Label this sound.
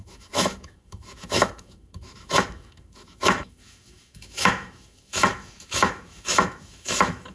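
chopping and frying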